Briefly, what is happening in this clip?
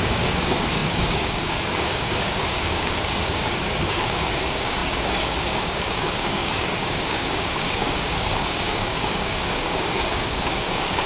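Heavy rain pouring steadily onto floodwater and leaves, an even unbroken hiss.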